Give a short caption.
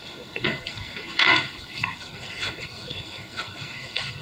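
Eating sounds close to the microphone: scattered soft clicks and mouth noises as spiral pasta is picked up by hand and chewed.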